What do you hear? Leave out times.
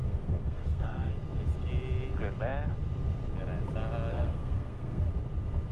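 Airbus A320 cockpit noise while taxiing: a steady low rumble with a constant thin whine over it, from the engines at taxi power and the cockpit systems.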